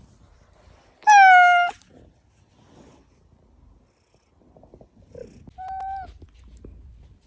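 Domestic cat meowing twice: a loud, slightly falling meow about a second in, then a shorter, quieter meow near the end.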